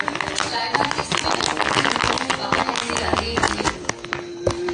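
Soft plastic wrapper of a Pampers baby wipes pack crinkling and crackling as it is handled, and its flip-top lid is pulled open.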